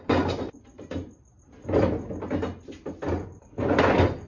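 A heavy glued-up red oak panel is shoved and slid across a workbench covered in pipe clamps. There are several bursts of wood scraping and knocking against the bench and the metal pipes, the loudest about two and four seconds in.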